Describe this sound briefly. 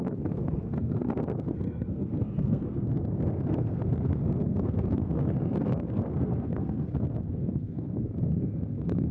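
Wind buffeting the microphone: a steady, loud low rumble that gusts up and down.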